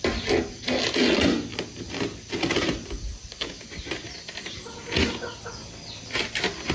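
Scattered knocks, taps and scrapes of hand work with tiles and mortar. A louder scraping rustle comes about a second in, and a single sharp click about five seconds in.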